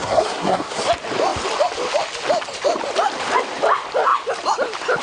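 Short, rapid yelping animal calls, several a second, over a steady hiss.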